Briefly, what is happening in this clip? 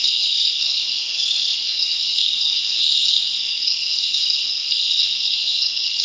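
Dense chorus of chirping insects such as crickets, high-pitched and unbroken, with a fast pulsing shimmer.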